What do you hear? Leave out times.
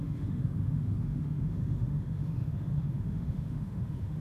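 Steady low rumble of a moving car's engine and tyres on the road, heard from inside the cabin.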